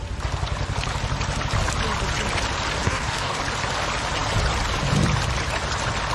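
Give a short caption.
A dense, continuous churning and splashing of water from a mass of hybrid catfish thrashing at the pond surface in a feeding frenzy over freshly dumped feed.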